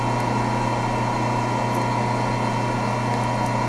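Steady low electrical or machine hum with a faint steady higher tone, even in level throughout; no distinct clicks or knocks from the clamp being fitted.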